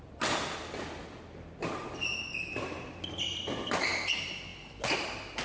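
Badminton rackets smacking the shuttlecock back and forth in a fast doubles rally, about six sharp hits roughly a second apart, each echoing in the hall. Short high squeaks of court shoes on the floor come between the shots.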